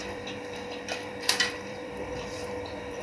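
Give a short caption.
Hand-eating sounds: fingers gathering rice on a metal plate, with a few faint clicks and ticks scattered through, over a steady low hum.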